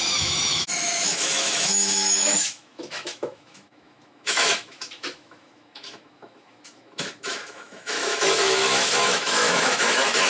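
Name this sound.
drill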